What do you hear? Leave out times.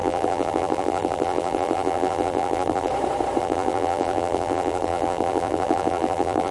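White 1735 household sewing machine running steadily at speed, stitching a zigzag through hooped fabric in free-motion embroidery with the feed teeth lowered; a fast, even rhythm of needle strokes that does not let up.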